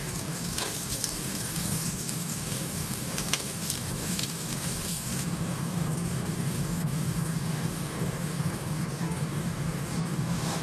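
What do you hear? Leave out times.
Steaks and other food sizzling on a charcoal grill grate: a steady hiss with scattered pops and clicks, over a low steady hum.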